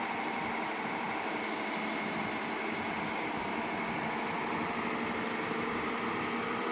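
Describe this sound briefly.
Hyundai crawler excavator's diesel engine running steadily under load as the machine swings its upper body and moves its boom.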